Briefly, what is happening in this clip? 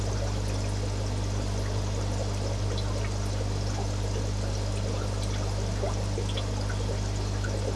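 Aquarium filtration: water trickling and bubbling steadily, over a steady low hum.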